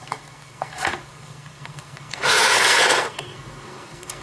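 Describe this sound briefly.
Electric drill fitted with a hole saw, running in two long spells with its whine rising and falling in pitch as the speed changes.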